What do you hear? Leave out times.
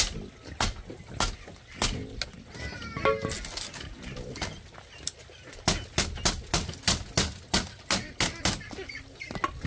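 Machete blade knocking against bamboo fence slats.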